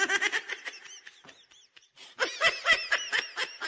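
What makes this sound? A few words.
laughter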